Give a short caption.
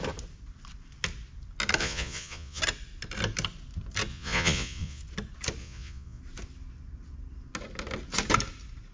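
Metal parts and hand tools being handled on a steel workbench: irregular clicks, taps and clatter.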